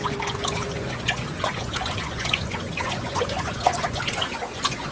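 Water trickling and dripping steadily into a turtle pool from a pond filter's outflow, a continuous patter of small plinks and splashes. A faint steady hum stops about a second in.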